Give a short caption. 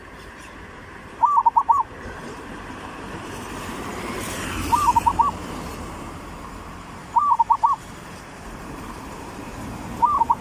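Zebra dove cooing.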